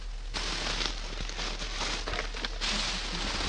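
Clear plastic bags crinkling and rustling as they are handled, a dense crackle that swells twice.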